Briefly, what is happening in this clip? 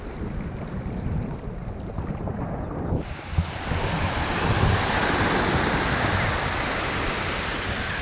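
Small waves washing onto a sandy shore, swelling and easing, with wind buffeting the microphone.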